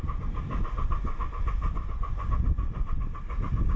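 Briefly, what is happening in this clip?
Steam tank locomotive hauling a passenger train, working steadily as it comes round the curve, its sound growing closer.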